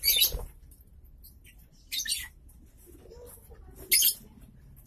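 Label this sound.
lovebird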